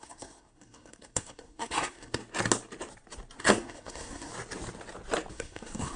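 Large cardboard box being handled on a table: scrapes, rustling and a few sharp knocks. The loudest knock comes a little under four seconds in.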